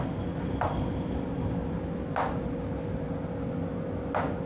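Chalk writing on a blackboard: four sharp taps of the chalk striking the board at uneven intervals as the letters are written.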